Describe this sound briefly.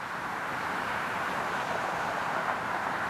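Jet engines of a Boeing 737 airliner on final approach, a steady rushing noise.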